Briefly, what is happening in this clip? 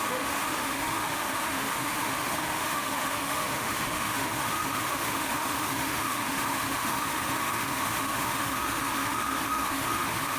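Jonsen Sander SD300-WJS+3D wet deburring machine running, its planetary disk brush heads spinning over parts on the conveyor.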